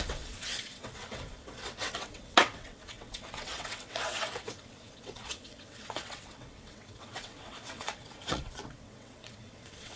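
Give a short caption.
Cardboard trading-card hobby box being opened and its foil card packs lifted out and handled: crinkling foil wrappers and rustling cardboard.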